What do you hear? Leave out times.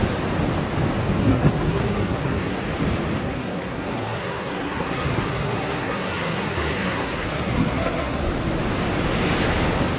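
Ocean surf.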